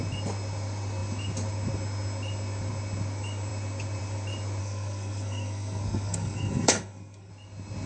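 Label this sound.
pitching machine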